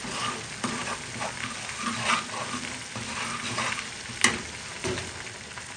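Wooden spoon stirring semolina and flour toasting in melted butter in a small frying pan, a soft sizzle with light scraping. There is one sharp clack about two-thirds of the way in, and near the end a silicone spatula starts stirring crumbled curd cheese in a second pan.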